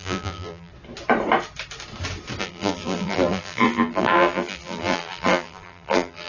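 Latex 260 modelling balloons squeaking and rubbing against each other and against the hands as they are tied and twisted together, in irregular short squeaks and taps, loudest about three and a half seconds in.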